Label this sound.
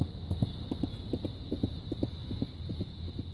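microphone noise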